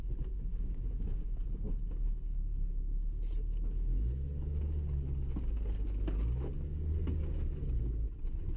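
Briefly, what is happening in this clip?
1998 Chevrolet Tracker's engine heard from inside the cabin while driving, its pitch rising and falling as it revs up and eases off.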